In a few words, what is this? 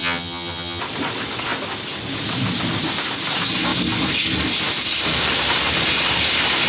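thunderstorm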